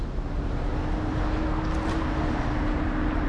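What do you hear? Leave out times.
Street traffic and wind rumbling over a microphone mounted on a moving electric scooter's handlebars.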